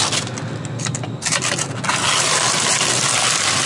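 Tissue paper being lifted out of a shoe box and crinkling. It is quiet at first, then turns into a continuous rustle from about one and a half seconds in.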